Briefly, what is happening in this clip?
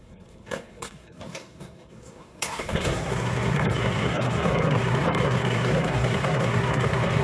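A few clicks and knocks.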